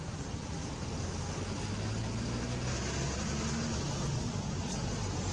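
Steady hum of a motor vehicle engine running over a loud background hiss. It grows a little louder about one and a half seconds in.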